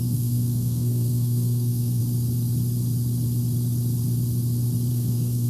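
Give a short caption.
A steady low hum at one fixed pitch with faint overtones, unchanging throughout.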